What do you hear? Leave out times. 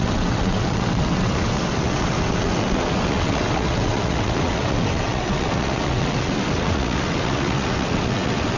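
Harley-Davidson Breakout V-twin running at highway cruising speed through a Jekill & Hyde exhaust, with wind and road noise.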